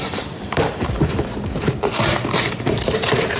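Cardboard gingerbread-house kit box being handled and opened: rustling of the carton and its flaps, with a few sharp knocks, the loudest about two seconds in.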